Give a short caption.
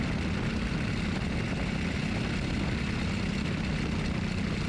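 Racing kart engine running hard and steadily at near-constant pitch as the kart laps the track, heard up close from on board the kart.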